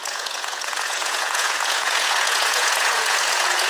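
Audience clapping, swelling over the first two seconds and then holding steady.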